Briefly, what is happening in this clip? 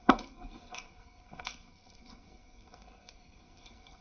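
Close-miked chewing of mutton pieces from a curry, wet mouth sounds broken by scattered sharp clicks.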